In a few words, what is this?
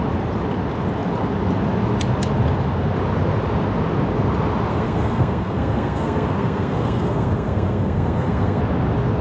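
wind noise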